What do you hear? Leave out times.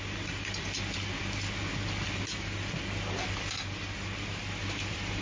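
Spoons and forks clinking now and then against ceramic plates as people eat, over a steady low hum.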